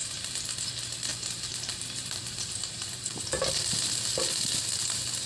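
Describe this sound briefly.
Garlic, onions and ginger sizzling in hot oil in a stainless steel wok, a steady hiss with scattered crackling pops.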